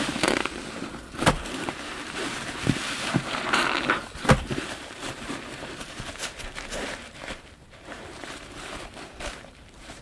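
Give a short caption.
Layered bath sponge soaked in foamy soap suds being squeezed and wrung by gloved hands.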